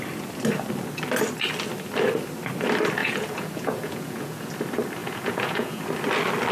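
Close-miked mouth sounds of eating and sipping a drink through a straw from a plastic cup: scattered soft clicks and short noises over a quiet room.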